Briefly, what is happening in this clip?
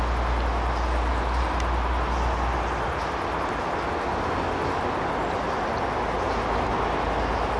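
TEP70BS diesel passenger locomotive approaching with its train, its 16-cylinder diesel engine giving a steady rumble mixed with rail noise that grows slowly louder as it nears.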